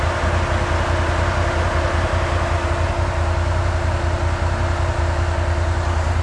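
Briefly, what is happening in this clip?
Can-Am ATV engine running steadily with a low rumble and a steady whine above it.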